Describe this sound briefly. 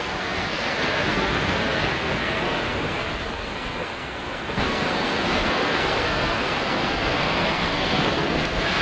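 Sea waves surging and washing over shoreline rocks, a steady rushing wash that swells and eases, with wind buffeting the microphone.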